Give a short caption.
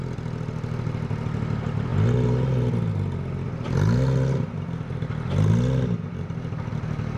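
Porsche 911 GT3's naturally aspirated flat-six being free-revved while standing.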